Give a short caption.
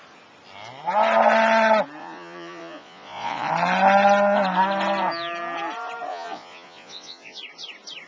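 Cattle mooing.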